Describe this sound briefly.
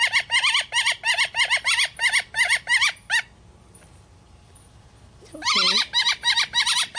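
Young red-shafted northern flicker calling in a fast, unbroken series of evenly repeated notes.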